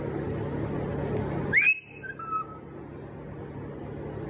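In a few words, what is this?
whistle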